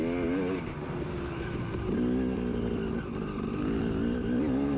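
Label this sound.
dirt bike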